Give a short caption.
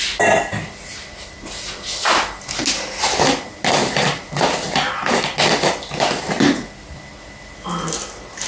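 Kitchen things being handled and set down in a string of knocks and clatters.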